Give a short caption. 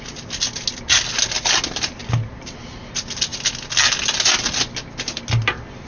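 Foil wrapper of a Bowman's Best baseball card pack crinkling and tearing as hands open it, in several crackly bursts.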